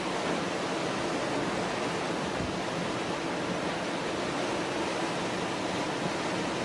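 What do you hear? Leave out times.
Heavy hurricane rain and wind, a steady dense rush of noise with no breaks.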